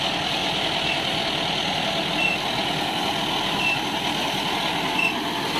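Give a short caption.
Mahindra Arjun 605 tractor's diesel engine running steadily under load, pulling an 8.6 ft super seeder whose rotary tiller churns through paddy stubble.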